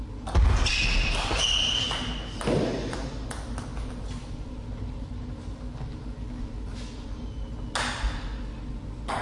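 A short table tennis rally: the ball knocking off rackets and table, with ringing pings as the loose ball bounces away, then a few scattered knocks later on.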